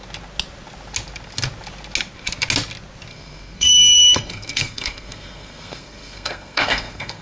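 Clicking and snapping of snap-together circuit-kit parts and alligator clips being handled, with the burglar-alarm circuit's horn giving one short, loud, high-pitched beep about three and a half seconds in as the circuit is tested with a new capacitor.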